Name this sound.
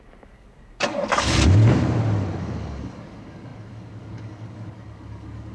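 car engine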